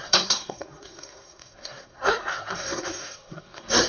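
Close-up wet eating sounds: mouths smacking and chewing on rice and curry, with a few short, sharper smacks, the loudest near the end.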